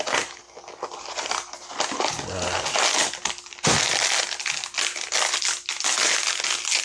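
Foil blind bag of a Funko mystery mini crinkling and tearing as it is handled and ripped open by hand, irregular rustles that get louder from about three and a half seconds in.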